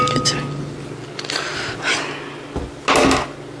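A glass measuring cup clinks once against the rim of a ceramic mixing bowl, leaving a short ringing tone. After that there is little sound until a brief rustle about three seconds in.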